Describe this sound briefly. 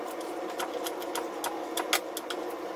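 A steady machine hum runs under irregular light clicks and knocks, as a hydraulic floor jack is worked under a car.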